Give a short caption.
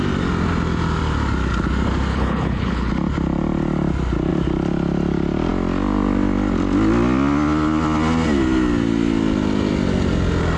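A vehicle engine running continuously under load, its pitch climbing and dropping several times as it is revved and eased off.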